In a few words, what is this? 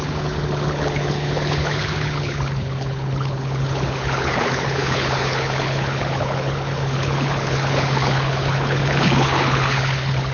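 sea waves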